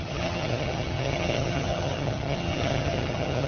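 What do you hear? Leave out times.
The 2.0-litre four-cylinder turbodiesel of a BMW 320d xDrive E90 running through a Supersport sport exhaust, a deep steady rumble with the revs rising and falling a little.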